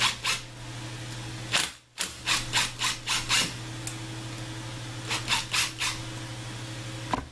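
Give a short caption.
Makita 18-volt cordless driver run in short, quick bursts, in four clusters, backing out the bolts of an ATV engine's timing chain tensioner. A steady fan hum runs underneath.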